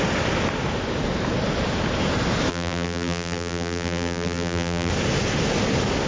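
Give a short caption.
Ocean surf washing in and out steadily, with wind on the microphone.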